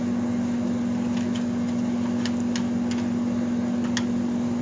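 Steady low electrical hum, like an appliance or fan running in a small room, with a few faint light ticks scattered through the middle.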